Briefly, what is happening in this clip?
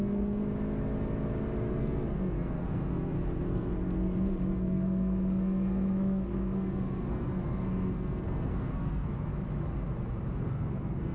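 Volkswagen Golf GTI TCR's turbocharged 2.0-litre four-cylinder under hard acceleration, heard from inside the car.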